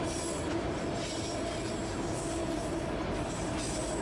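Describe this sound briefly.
Empty autorack freight cars of a CSX train rolling past on the rails: a steady, loud rumble and rush of wheels on track, with a steady high tone running through it.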